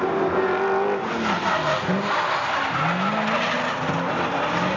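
Drift cars in a tandem run, sliding with their engines revving hard. The pitch climbs and falls several times over a steady screech of spinning, skidding tyres.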